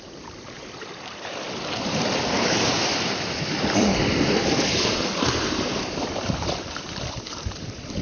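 Shallow surf washing up and back over the sand, swelling about two seconds in.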